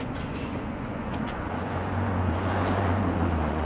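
Street traffic noise, with a passing vehicle's low engine rumble growing louder in the second half over a steady hiss of road noise.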